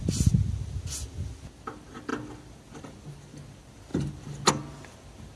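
Two short hisses of a WD-40 aerosol can sprayed onto the handbrake cable adjuster nut, then metal clicks and clinks of a ring spanner being fitted to the nut, the sharpest clink about four and a half seconds in.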